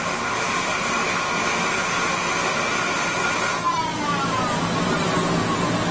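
Power grinder running with a harsh, steady grinding noise that starts suddenly, then spins down with falling pitch from about four seconds in.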